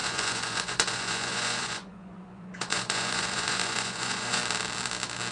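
Electric arc welding a patch plate onto a thin, rusted catalytic-converter exhaust pipe: a loud crackling hiss that stops for under a second about one and a half seconds in, runs again for about four seconds and cuts off just before the end, over a steady low hum.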